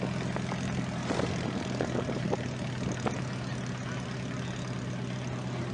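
Engines of a row of small demolition derby cars idling together in a steady, loud drone, with a few short sharp knocks in the first half.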